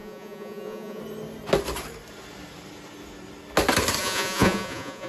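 Robot vacuums running over a rice-strewn floor with a steady low hum, broken by sharp cracking clicks: one about one and a half seconds in, a quick cluster about three and a half seconds in, and another a second later.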